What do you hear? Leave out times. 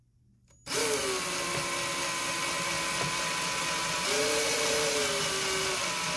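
Electric drill with a 1-1/4-inch hole saw cutting through a plastic dash panel.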